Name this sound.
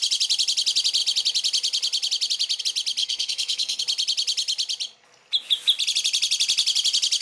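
songbird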